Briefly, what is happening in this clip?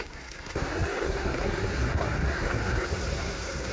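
Mountain bike riding down a dirt trail.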